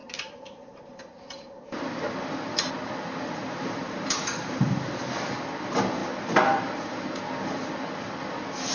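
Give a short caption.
Scattered clicks and knocks of metal tools and machine parts being handled.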